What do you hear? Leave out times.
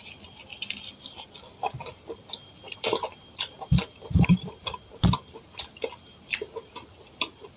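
Close-miked chewing of fried chicken, rice and raw vegetables, mostly quiet and wet, with a few loud crunchy bites.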